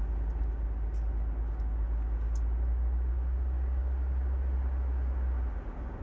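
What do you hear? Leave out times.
Volvo 940 turbo on the move, heard from inside the cabin: a steady low engine and road drone.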